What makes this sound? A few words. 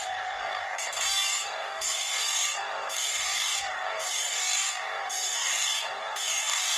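bench grinder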